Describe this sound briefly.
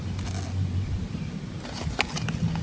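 A bird chirping over and over in short, quick high calls, with a low rumble underneath and a few soft knocks and rustles from handling.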